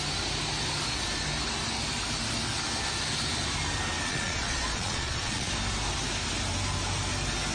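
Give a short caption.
Single-side veneer beveling machine running steadily: a constant hum and hiss from its motors and grinding heads, with a faint high tone over it.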